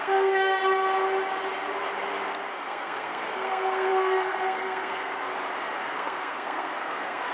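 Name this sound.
train horn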